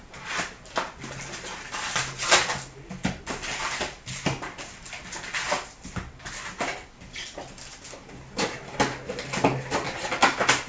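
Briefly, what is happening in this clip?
Plastic wrap and cardboard of sealed trading card boxes being torn open and handled, with foil card packs crinkling and rustling as they are pulled out and stacked: a busy run of sharp crinkles and small clicks.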